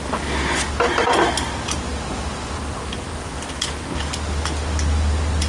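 Small clicks and scrapes of a Tech Deck fingerboard's truck, wheel and bolt being handled by fingers. A short cluster comes about a second in, then a few sparse light ticks.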